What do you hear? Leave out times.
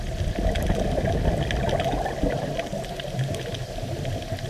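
Muffled underwater rushing and bubbling of scuba divers' exhaled air, heard through a camera housing, swelling louder and fading in long stretches, with a few faint clicks.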